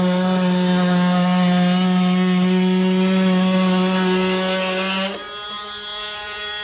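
Cordless Ryobi oscillating multi-tool buzzing steadily at one constant pitch as its blade cuts into drywall. About five seconds in it is drawn out of the wall and runs on more quietly.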